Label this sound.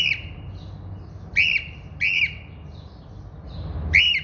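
cockatiel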